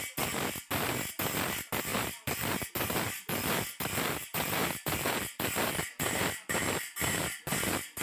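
Motor-driven grinding wheel sharpening the teeth of a wide band saw blade: a harsh grinding rasp about twice a second as each tooth is pressed against the wheel, with brief gaps between.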